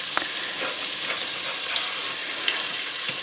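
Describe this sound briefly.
Cubes of pork belly sizzling steadily in hot oil in a pot, with a light tap or click now and then.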